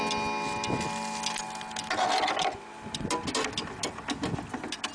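Coiled wire gong of a Samurai pendulum wall clock ringing out and fading over the first second or so, then the clock's movement ticking, with irregular clicks and a knock from handling about two seconds in.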